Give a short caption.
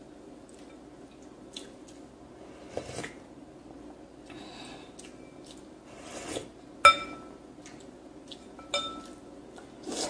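Chopsticks and a soup spoon clinking and scraping against a glass bowl of noodle soup in scattered single clicks.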